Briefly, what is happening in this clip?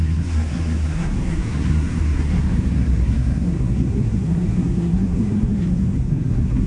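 De Havilland Canada DHC-6 Twin Otter's twin turboprop engines and propellers droning loudly, heard inside the cabin during the landing and rollout on a gravel runway.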